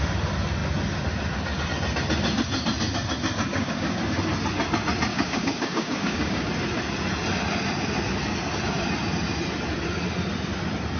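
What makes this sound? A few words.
freight train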